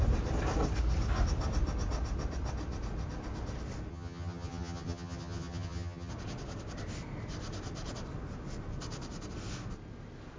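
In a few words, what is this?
pencil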